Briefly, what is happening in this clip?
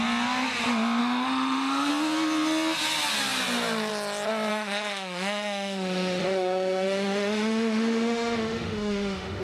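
Race-prepared slalom car engines held at high revs, the pitch rising and dipping as the drivers work the throttle through the cone sections.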